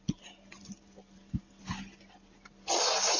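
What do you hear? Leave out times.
Close-up slurping and wet chewing of spicy noodles: quick moist smacking clicks throughout, with a few longer slurps of noodle strands.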